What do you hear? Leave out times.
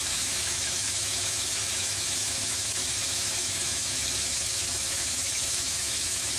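Oil sizzling steadily as coated pieces of meat deep-fry in a frying pan, turned now and then with chopsticks. A low steady hum runs underneath.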